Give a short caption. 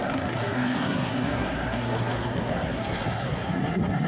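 Diesel engine of a Volvo wheel-loader log handler running under load, with knocks and clatter of logs in its grapple being set onto a log deck.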